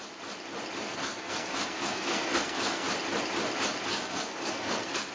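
Dornier rapier loom running at speed: a dense, even mechanical clatter with a rapid regular beat, each beat a weft pick carried across and beaten into the cloth.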